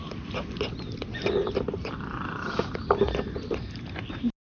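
Tortoiseshell cat lapping water from a stone fountain basin: a run of small, wet, irregular clicks of its tongue at the water. The sound cuts off suddenly near the end.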